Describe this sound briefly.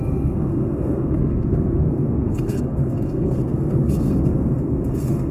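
A car driving along a road: a low, steady rumble of engine and tyre noise.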